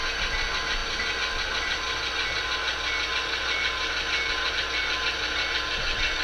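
Sound decoder in an HO-scale model diesel locomotive playing a diesel engine running steadily through its small onboard speaker as the locomotive slowly shoves a refrigerator car.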